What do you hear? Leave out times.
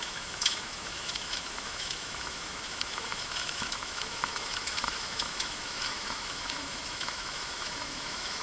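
Steady hiss of water moving past an underwater camera housing as it is towed through the water on a fishing line, with scattered faint clicks and ticks.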